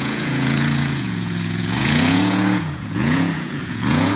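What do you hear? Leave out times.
Engine of a vehicle doing a tyre-smoking burnout, held at steady high revs.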